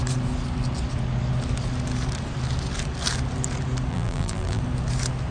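Pages of a Bible being leafed through, a few short papery rustles, over a steady low engine hum in the background.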